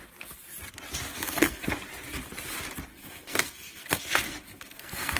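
Cardboard box flaps and crumpled packing paper rustling and crinkling as the box is pulled open by hand, with irregular scrapes and knocks of cardboard, the sharpest a little under one and a half seconds in.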